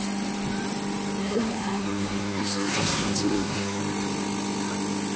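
Aquarium pump humming steadily with a buzzy mains-frequency drone, and a short burst of noise about three seconds in.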